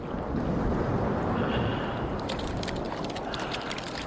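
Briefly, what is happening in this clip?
Wind on the microphone over sloshing surf water, with splashing as a small shark on the line thrashes at the surface and is scooped into a mesh landing net.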